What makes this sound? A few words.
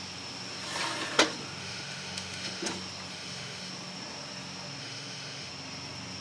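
miter saw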